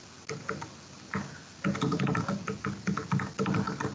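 Typing on a computer keyboard: a few separate keystrokes, then a quick run of keystrokes from about two seconds in.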